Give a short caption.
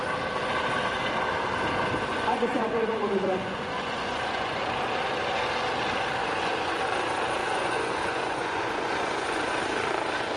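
Airbus H135 twin-turbine helicopter hovering close by while its rescue hoist is in use: steady rotor and turbine noise with several constant whining tones.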